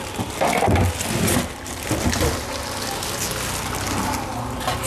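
Styrofoam packing blocks creaking and scraping with a plastic wrapping bag crinkling as a printer is pulled out of its packaging, a burst of loud crackling handling about a second in, then quieter rustling.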